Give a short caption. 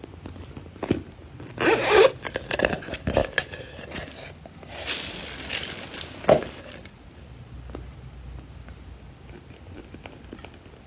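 Hands handling hard plastic toy cases over a glass tray of slime: irregular bursts of rustling and scraping.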